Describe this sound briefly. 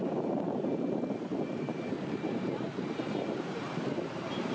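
Dense street traffic of motor scooters heard from a moving motorbike: a steady rumble of many small engines and tyres.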